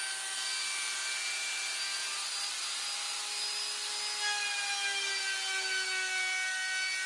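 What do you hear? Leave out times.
Compact hand-held router running at high speed with a bearing-guided radius bit, cutting a rounded edge along a high-density polyethylene board. A steady high whine over the hiss of the cut, its pitch sagging slightly and recovering a few times as the bit takes load.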